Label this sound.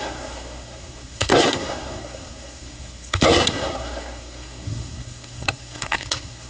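rifle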